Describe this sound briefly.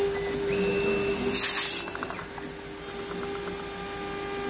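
The 2.2 kW spindle of a small CNC router running with a steady whine as its cutter engraves into a clamped sheet, with the stepper motors buzzing in shifting tones as the head moves.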